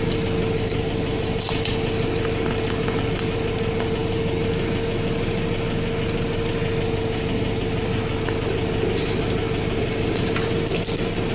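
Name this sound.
vehicle engine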